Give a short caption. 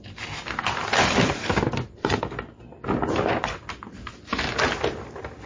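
Stiff brown paper pattern sheets rustling and crinkling as they are lifted and shifted by hand, in several bursts.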